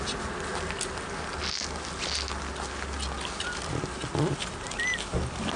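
Light patter and rustling of a kitten's paws scrabbling on a quilted pad as it plays with a toy ball, with scattered soft taps and two brief rustles about one and a half seconds in. A faint short high squeak about four and a half seconds in.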